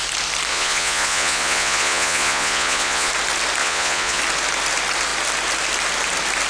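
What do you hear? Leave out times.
Concert audience applauding.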